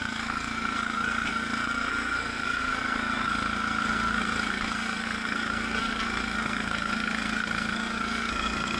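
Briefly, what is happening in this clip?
Allis-Chalmers HB-112 garden tractor engine running steadily while the tractor drives through snow, with a steady high whine over the engine note.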